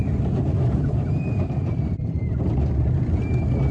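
Children's roller coaster in motion, heard on a rider's phone: a loud, steady rumble of wind on the microphone and the train running along the track. A faint high squeal that falls slightly in pitch comes three times, near the start, in the middle and near the end.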